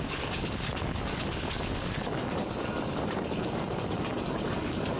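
Passenger train coach running at speed, wheels clattering steadily on the rails, heard from an open coach window.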